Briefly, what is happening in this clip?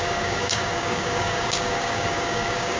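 Steady mechanical hum with faint steady tones.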